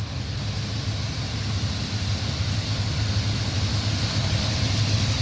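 Diesel locomotives at the head of a double-stack freight train approaching, a steady low engine rumble that grows gradually louder as they come closer.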